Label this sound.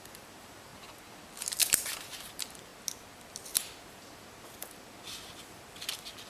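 paper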